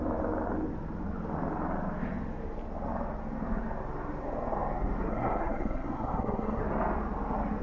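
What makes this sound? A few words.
rifle shot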